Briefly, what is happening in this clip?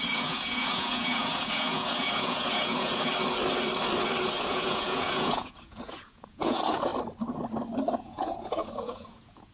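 Hand ice auger cutting into lake ice.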